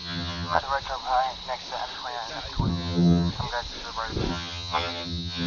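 A steady high cricket trill runs under faint, indistinct voices, with a few low thumps about halfway through.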